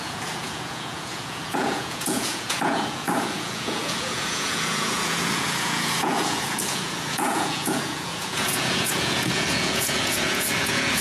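Cleaver chopping pumpkin on a wooden chopping board: sharp knocks, four in quick succession about two seconds in, then a few more spaced out.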